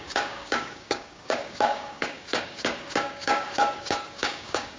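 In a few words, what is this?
metal parts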